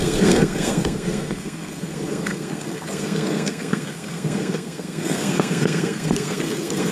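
Handling noise in a fishing kayak: a baitcasting reel being wound in, with a few short sharp knocks about five and a half seconds in and a click near the end.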